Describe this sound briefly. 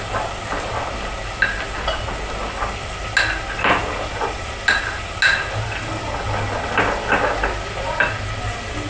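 Steel pestle knocking and grinding in a small steel mortar cup.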